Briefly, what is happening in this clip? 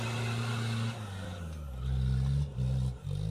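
Off-road 4x4 engines revving up and down again and again under load, with the engine note changing abruptly a few times.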